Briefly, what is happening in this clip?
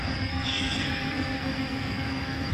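CLF-300 servo-driven injection molding machine running: a steady mechanical hum.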